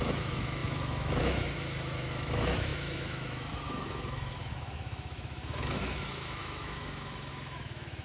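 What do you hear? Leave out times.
Honda ADV350 scooter's single-cylinder four-stroke engine idling through its stock exhaust, with the throttle blipped briefly again and again.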